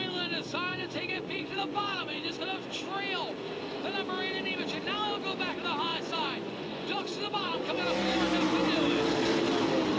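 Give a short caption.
Field of V8 late-model stock cars racing on a short oval.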